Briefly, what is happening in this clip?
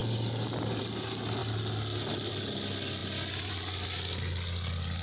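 TBM-3E Avenger's Wright R-2600 fourteen-cylinder radial engine and propeller passing in a low flyby.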